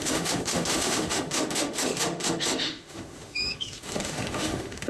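Rapid, even tapping on a wooden finch nest box, about six taps a second for some three seconds, to drive the bird out of the box. A couple of short, high finch chirps come near the end.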